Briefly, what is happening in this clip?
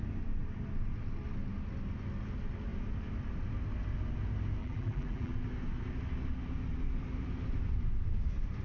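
Scania OmniLink city bus heard from inside the cabin while running: a steady low engine and road rumble whose engine note shifts now and then.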